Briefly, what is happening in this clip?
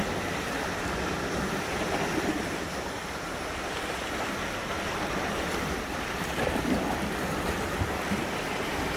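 Sea waves breaking and washing on the shore in a continuous surging wash.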